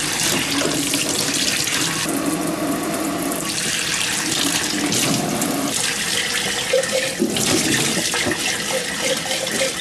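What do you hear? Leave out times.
Glass jars being washed by hand in a stainless steel sink.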